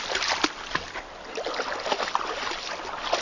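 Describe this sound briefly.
Golden retrievers splashing through a shallow, fast-flowing stream, with the rush of the current.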